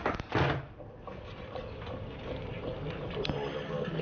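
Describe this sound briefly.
Blue swimmer crabs clattering and scraping against a stainless steel sink as they are handled.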